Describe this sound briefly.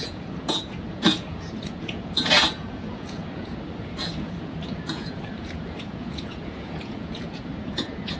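Fork and spoon clinking and scraping on steel plates while noodles are eaten, scattered sharp clicks throughout, with a few short slurps of noodles.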